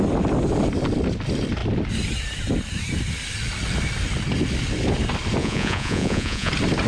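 Wind buffeting the microphone of a camera riding on a mountain bike down a downhill trail, with knocks and rattles from the bike over rough ground. A brighter hiss joins from about two seconds in.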